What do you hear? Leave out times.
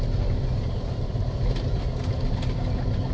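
Motorhome engine running as it drives slowly along a gravel lane, a steady low drone heard from inside the cab.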